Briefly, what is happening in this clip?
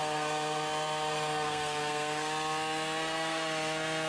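Stihl chainsaw running at high revs while cutting into a large log.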